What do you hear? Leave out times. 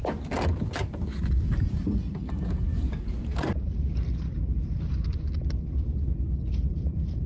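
Handling noise from a phone camera carried and moved about.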